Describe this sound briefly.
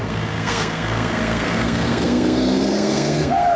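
Modified cars driving out one after another, each engine note rising as it accelerates and falling away as it passes.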